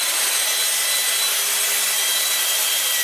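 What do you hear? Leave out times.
A few light wooden knocks and clatters.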